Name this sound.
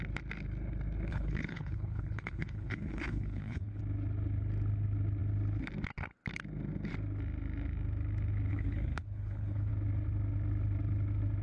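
snow blower engine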